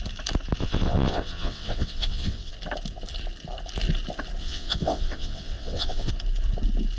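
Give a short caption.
Underwater ambience on a rocky reef: a steady crackle of many scattered clicks and pops over a low water rumble, heard through an underwater camera housing.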